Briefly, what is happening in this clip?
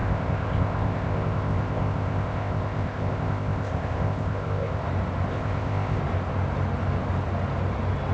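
Laminar airflow cabinet's blower running steadily: an even rush of air with a low motor hum.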